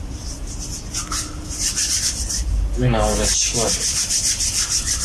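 Rapid, even back-and-forth rubbing strokes, starting about a second in and keeping a steady rhythm.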